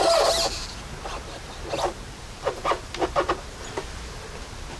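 A foam-sealed AC evaporator core being forced down into a plastic HVAC box: a rustling scrape at first, then a few short squeaks of foam and plastic rubbing as the tight fit works into place.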